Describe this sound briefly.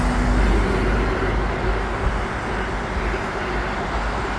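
Steady hum of city road traffic.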